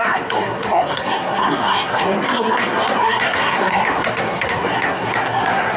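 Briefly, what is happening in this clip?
Players and spectators shouting and calling out across an outdoor soccer field during play.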